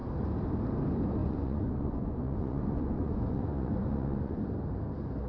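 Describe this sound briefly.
Canal express boat's diesel engine running steadily, mixed with the rush of its churning wake against the hull.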